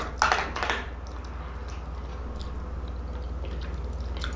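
Metal spoon scraping and clinking in a glass bowl of fonio porridge in the first second, then faint chewing and mouth sounds as he eats. A steady low hum runs underneath.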